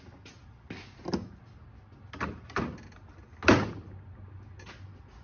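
Hard plastic knocks and clunks, one after another, as a replacement motor and gearbox is pushed and seated into a Power Wheels ride-on toy's plastic gearbox housing, a tight fit; the loudest clunk comes just before three and a half seconds in.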